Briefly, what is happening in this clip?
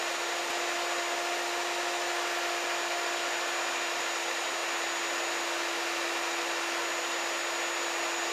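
Benchtop drill press running a cloth buffing wheel, with steel wrench parts held against it for polishing: a steady motor whine over a rubbing hiss.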